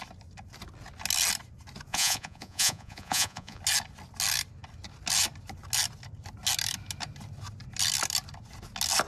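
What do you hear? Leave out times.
Pittsburgh hand ratchet clicking in short runs as it is worked back and forth to tighten small nuts, with brief pauses between strokes.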